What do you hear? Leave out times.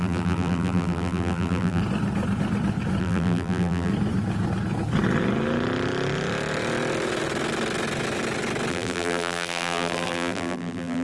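Turbocharged square-body Chevrolet Silverado pickup engine idling.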